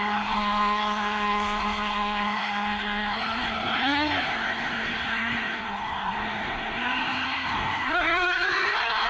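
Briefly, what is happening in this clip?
Traxxas T-Maxx's two-stroke .21 nitro engine running.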